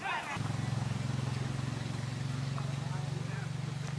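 An engine running steadily with a low, even, rapidly pulsing hum that cuts in suddenly about half a second in.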